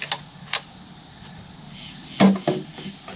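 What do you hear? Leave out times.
Handling noise from a plastic funnel and fluid bottle: a few light clicks and knocks.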